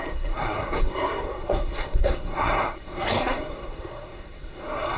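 A man's quiet breathing and sniffs, with a few small clicks.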